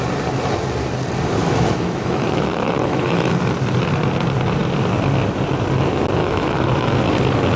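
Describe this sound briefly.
Roar of Starship SN15's three Raptor engines during its climb.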